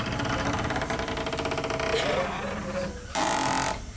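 A fast, even mechanical rattle, like a small engine running, for about the first three seconds, then a short, loud rasping noise near the end.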